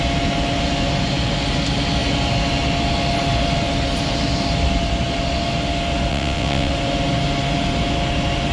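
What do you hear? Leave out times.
A vehicle travelling along a road: steady engine and road rumble with a thin, steady whine.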